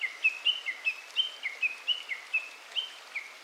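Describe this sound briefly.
A stream flowing steadily.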